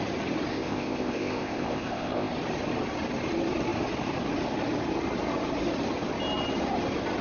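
Steady street traffic noise with the engine of a double-decker bus running as it drives slowly past close by.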